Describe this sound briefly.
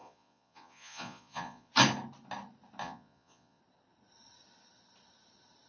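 Hands pressing, patting and sliding dough on a wooden board, irregular soft knocks and rubs in two bursts.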